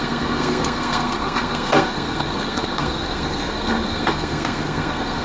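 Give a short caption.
An insect trilling steadily at a high pitch, over a low hum. Scattered light clicks break in.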